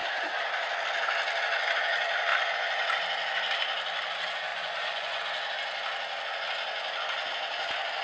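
Lego Duplo toy train's battery motor running steadily as the locomotive rolls around plastic track, a continuous rattling hum of gears and wheels, with a few light clicks near the end.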